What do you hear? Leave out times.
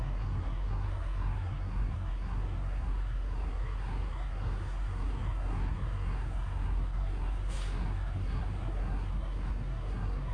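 Steady low mechanical rumble.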